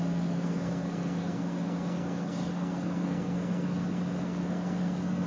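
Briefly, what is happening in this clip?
Drone of a moving vehicle's engine heard from inside the cabin.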